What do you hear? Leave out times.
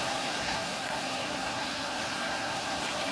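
Fendt 936 Vario tractor's six-cylinder diesel running under load close by, pulling a six-furrow plough, with a steady engine note and a few sharp clicks.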